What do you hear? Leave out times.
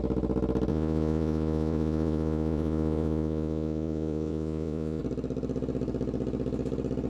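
Kawasaki Ninja 300 parallel-twin engine idling steadily through a newly fitted short aftermarket muffler, just after being started.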